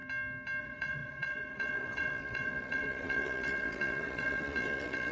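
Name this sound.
level crossing bell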